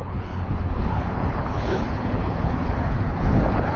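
Wind on the microphone: a steady low rumble with no distinct events.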